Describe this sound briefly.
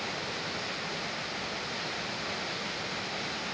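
Foaming white water rushing steadily over rocks in a small cascade: a loud, even rush with no breaks or changes.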